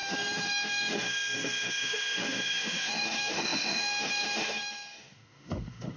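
Hot-air heat gun blowing on a phone's back panel to soften the adhesive: a steady rushing hiss with a high, even whine from its fan motor. It dies away about four and a half seconds in.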